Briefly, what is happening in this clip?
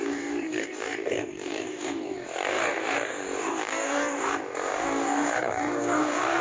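Dirt bike engine revved hard again and again, its pitch rising and falling with the throttle, as the bike is worked up a steep grassy hill climb.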